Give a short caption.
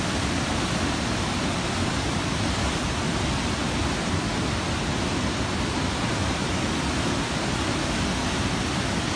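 Huka Falls' white water rushing through its narrow rock channel on the Waikato River: a steady, unbroken rush of churning rapids.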